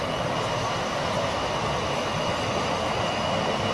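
Steady, even background noise with a faint high steady tone and no distinct calls or knocks.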